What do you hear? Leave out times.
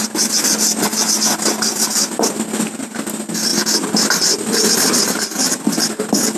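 Marker pen scratching and squeaking on a whiteboard as words are written, in short bursts separated by brief pauses, with a few sharp clicks. A faint steady hum runs underneath.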